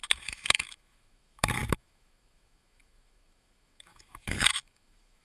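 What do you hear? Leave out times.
Leaves and branches rustling and scraping against the rider and the camera as a mountain bike is pushed through thick brush.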